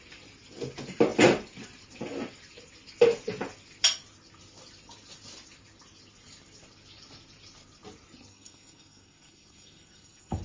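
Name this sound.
kitchen clatter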